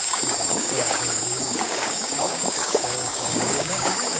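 Water sloshing and trickling, as when wading or moving through a river, over a steady high-pitched insect chorus.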